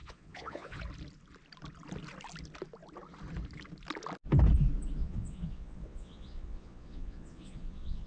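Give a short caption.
Kayak being paddled: the double-bladed paddle dips and splashes, with water dripping off the blades, in an uneven run of strokes.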